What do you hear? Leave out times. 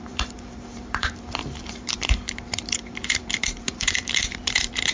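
Small metal clicks, taps and scrapes of a truck ignition lock cylinder and its metal switch housing being handled and fitted together, with a key ring jangling now and then.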